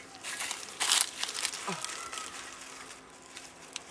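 Fabric rustling and crinkling as a red cloth strip is handled and tied around a pine trunk, with one short loud rustle about a second in and lighter crinkles after.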